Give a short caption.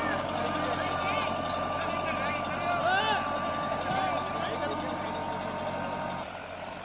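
Farmtrac tractor engine running under load, pulling a disc harrow through ploughed soil.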